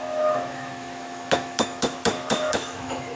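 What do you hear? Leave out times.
Hammer striking a steel chisel set against the carbon-fiber wrap of a rifle barrel, chiselling into the carbon to test its bond to the steel liner beneath.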